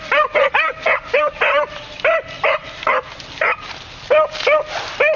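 Beagle baying in short, repeated yelping calls, about two to three a second with a few brief pauses: the hunting cry of a beagle giving tongue on a rabbit's scent.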